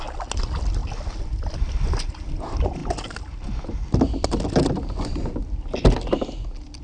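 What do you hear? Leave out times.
Water splashing and handling knocks in a plastic fishing kayak as a hooked smallmouth bass is reeled in and brought aboard: irregular splashes, rustles and clicks, with one sharp knock.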